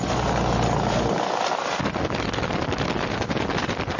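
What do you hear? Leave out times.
The MiniMax ultralight's Hirth F-33 single-cylinder two-stroke engine and propeller running steadily as the aircraft taxis on grass, heard from the pilot's seat with wind noise on the helmet microphone.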